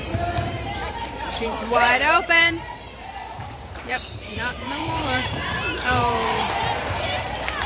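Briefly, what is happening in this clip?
Girls' high school basketball game on a hardwood court: the ball bouncing and players' and spectators' voices all through.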